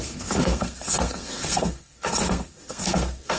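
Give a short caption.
Setting up a homemade drill-powered mini lathe.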